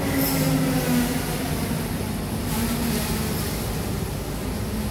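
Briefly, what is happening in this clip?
Trenord double-deck electric commuter train pulling into a station and rolling slowly past the platform. Its wheels squeal in high tones that come and go several times over a steady low rumble and hum.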